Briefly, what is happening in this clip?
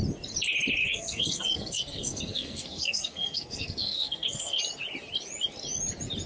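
Wild birds calling.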